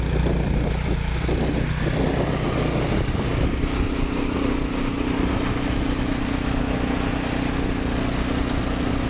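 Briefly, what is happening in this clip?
Gasoline snowblower engine running steadily under load.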